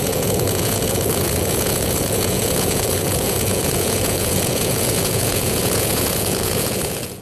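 Stick (SMAW) welding arc crackling steadily as the electrode lays a fillet weld along the second side of a steel T-joint; the arc breaks off shortly before the end.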